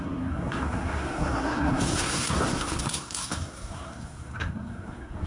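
Kobelco 220 excavator's diesel engine running under load while cutting the hillside. About one and a half seconds in, a rushing rattle with sharp clicks lasts for under two seconds as earth and stones slide down the slope.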